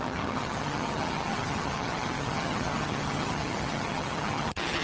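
Steady rushing outdoor noise that grows a little louder, then after a sudden cut about four and a half seconds in, the louder even rush of water pouring down stepped concrete fountain cascades.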